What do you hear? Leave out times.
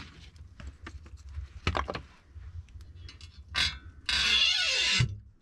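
A metal stove door being handled and fitted over the firebox opening of a wood stove: scattered metallic clinks and knocks.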